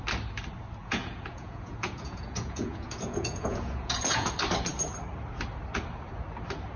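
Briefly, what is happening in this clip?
Irregular clicks and ticks of screws being backed out of the wooden 2x6 boards of a piano shipping crate by hand.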